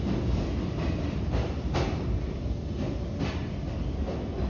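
New York City subway 1 train of R62A cars pulling out of the station: a low rumble of wheels on rail with irregular sharp clicks as the wheels cross rail joints. The sound gradually fades as the last car leaves.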